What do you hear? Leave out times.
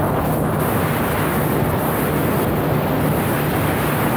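Wind rushing over the helmet-mounted microphone of a motorcycle at steady road speed, with the bike's engine giving a constant low hum underneath.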